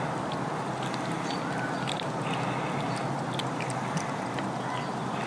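Cats eating from a metal bowl: faint scattered clicks and crunches over a steady hiss, with one sharper click a little before halfway.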